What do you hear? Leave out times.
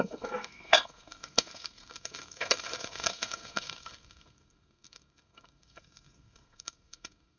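Marbled beef sizzling and crackling on a hot wire-mesh grill, with sharp clicks of tongs against the wire.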